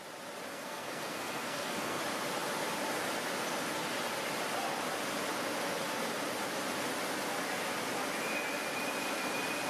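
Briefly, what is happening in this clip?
Atlas TS350 turret slitter rewinder running: a steady mechanical rush with a few low hums.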